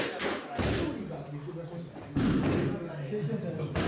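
Kicks and strikes landing on a padded kick shield: a quick run of thuds in the first second and a heavier hit a little past halfway, with voices in the gym.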